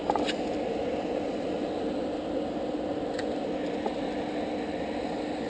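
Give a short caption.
Steady rushing noise of water pouring through a river weir.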